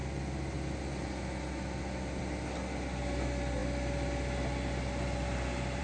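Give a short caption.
Engines running steadily as a mud-bogged Toyota Hilux Vigo pickup is towed through deep mud by an excavator, a constant low drone.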